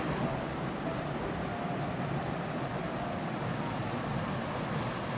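Steady, even rush of water from a rocky hill stream flowing over stones.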